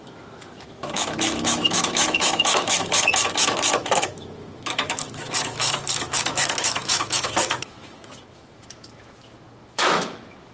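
Socket ratchet clicking quickly as the battery hold-down nut is tightened, in two runs of about three seconds each. A single sharp knock comes about ten seconds in.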